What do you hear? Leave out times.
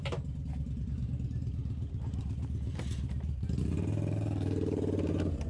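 Volkswagen bus engine running.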